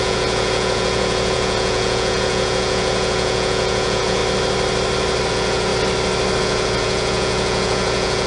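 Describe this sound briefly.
Metal lathe starting up and running steadily as it turns a small hot-rolled steel crankshaft between centres.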